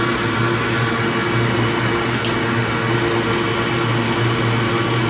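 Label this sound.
machine hum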